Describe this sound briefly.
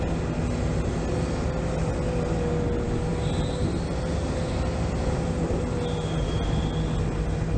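Hydraulic pump of a 1:14 scale RC Volvo excavator running with a steady whine as the excavator digs, with a few short high chirps over it.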